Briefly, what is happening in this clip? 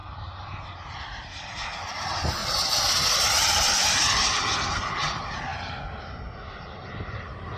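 A radio-controlled model aircraft flying passes overhead.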